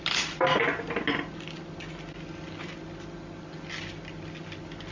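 Hand shears cutting through thick, woody protea stems: a sharp snip about half a second in, then a quick run of clicks and crunches as the blades work through the tough stem. After that only a faint steady hum remains.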